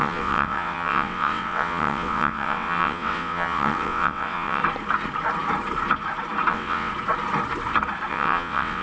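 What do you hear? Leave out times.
Water jets from a Siemens dishwasher's spray arms pelting the dishes, racks and camera inside the tub during the wash cycle: a steady rush of spraying and splashing water.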